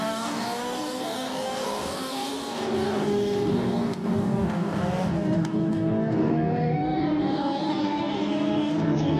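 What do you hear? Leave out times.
A pack of Legends race cars running together, their Yamaha four-cylinder motorcycle engines revving high. Several engines overlap, each rising and falling in pitch as the drivers accelerate and lift.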